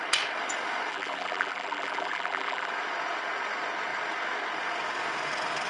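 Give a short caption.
A few sharp metal knocks.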